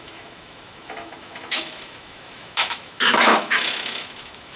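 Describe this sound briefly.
Clicks and taps of a screwdriver and metal parts being handled against the sheet-metal card cage and circuit board of a workstation chassis.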